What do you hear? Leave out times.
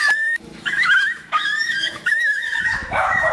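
A dog barking and yelping in alarm at a toy tiger swung at it.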